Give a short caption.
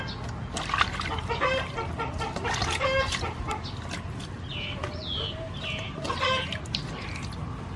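Water sloshing and splashing as hands rub broccoli pieces in a metal basin of water.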